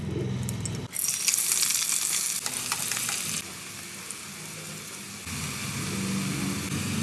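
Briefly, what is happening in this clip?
Sliced onions, chillies, curry leaves and tomatoes sizzling in hot oil in a pot, with stirring.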